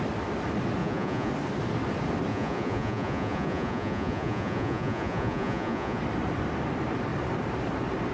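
Cabin running noise of a Toei 10-300 series commuter train: a steady rumble of wheels on rail and car body at an even speed, with no rise or fall in pitch.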